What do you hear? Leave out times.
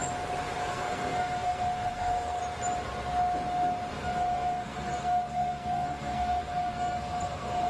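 A giant BelAZ mining dump truck driving, its drivetrain running with a steady high whine over the engine noise.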